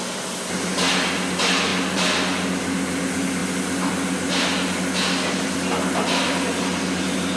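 Workshop machinery: a motor starts humming about half a second in and runs steadily, with several short bursts of hiss over it.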